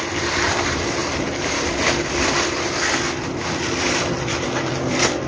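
Kite sheets rustling and crinkling as stacked kites are handled and laid on a cardboard sheet, with a few brief crackles.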